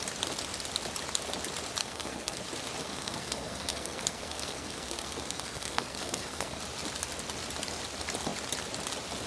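Steady, faint rainfall with many separate raindrops ticking.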